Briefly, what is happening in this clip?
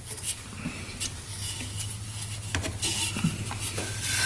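Small metal engine parts being handled on a workbench: scattered light clicks and clinks.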